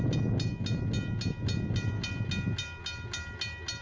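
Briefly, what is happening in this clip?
Canadian National freight train passing close by, led by an EMD SD60 diesel locomotive.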